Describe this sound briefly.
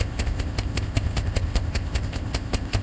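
Ruston stationary engine running steadily with a fast, even beat.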